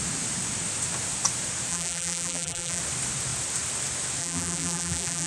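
Steady rain falling during a thunderstorm: an even hiss, with a single sharp click about a second in.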